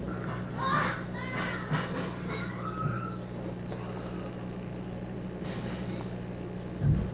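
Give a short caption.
A steady low hum runs throughout.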